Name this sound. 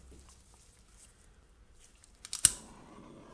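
click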